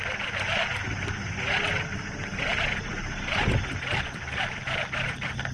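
Repeated animal calls, roughly one pulse a second, over a low steady hum.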